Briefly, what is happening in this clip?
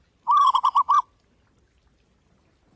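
Zebra dove calling.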